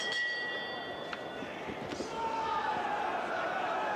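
Boxing ring bell struck once, ringing for about a second to signal the start of the round, over a steady arena crowd murmur.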